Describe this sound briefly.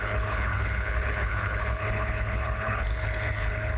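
Polaris RMK snowmobile's two-stroke engine running hard and steady, its pitch drifting slightly up and down with the throttle, under a heavy rumble of wind and track noise.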